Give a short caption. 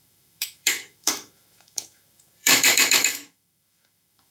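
A metal spoon clinking against a stainless steel pot.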